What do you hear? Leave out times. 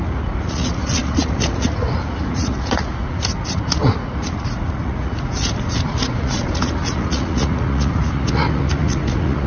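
Knife scraping scales off a whole fish, a quick run of short rasping strokes, over a steady low rumble.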